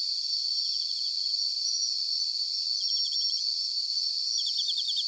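Crickets chirping: a steady high trill, with two short runs of rapid chirps about three and four and a half seconds in.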